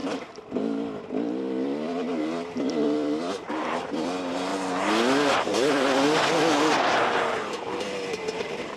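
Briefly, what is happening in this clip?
Husqvarna WR 300 two-stroke dirt bike engine under way, revving up and down with the throttle.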